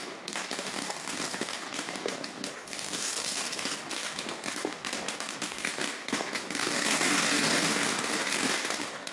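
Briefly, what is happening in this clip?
Consumer fireworks going off in a dense, continuous crackle of firecracker pops and bursts.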